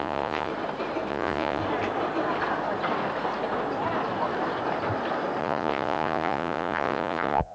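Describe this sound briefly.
A 15-inch gauge miniature steam train running along a station platform, with many people chattering.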